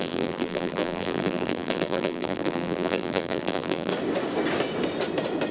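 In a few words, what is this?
freight train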